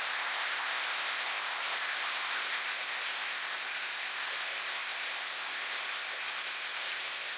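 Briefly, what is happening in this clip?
Steady hiss of a bicycle rolling along an asphalt path, tyre and wind noise heard from a bike-mounted camera.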